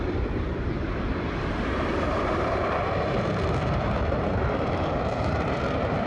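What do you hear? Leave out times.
Airplane engine noise from an aircraft in flight, loud and steady, with slow sweeps in tone.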